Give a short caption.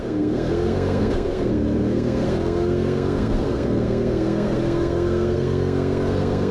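Fox-body Mustang V8 drag car making a full-throttle pass, heard from inside the cabin: the engine pitch climbs and falls back at each upshift of the manual gearbox.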